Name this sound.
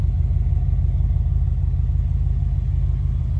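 car engine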